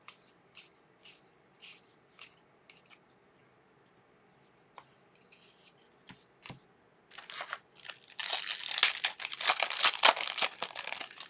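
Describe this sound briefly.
Trading cards handled with soft flicks and slides.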